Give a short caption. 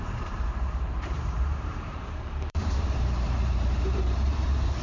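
Steady low rumble of engine and road noise, heard from inside a moving vehicle.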